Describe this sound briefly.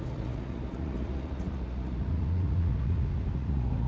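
A motor engine running, a low rumble that swells and eases without stopping.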